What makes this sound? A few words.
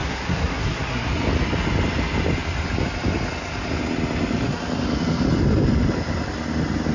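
motorcycle engine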